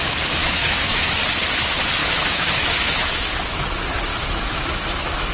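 Water splashing steadily down a small rock waterfall into a pond, growing quieter a little past halfway.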